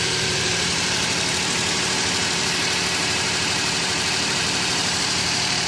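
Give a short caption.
Cummins diesel engine of a Powerica 750 kVA generator set running at constant speed: a loud, even drone with a steady pitch that does not change.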